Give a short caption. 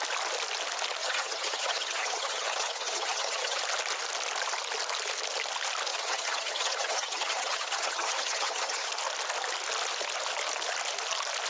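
Water from a small stream pouring steadily into a pond: an even, unbroken rush of trickling and splashing, with little deep rumble.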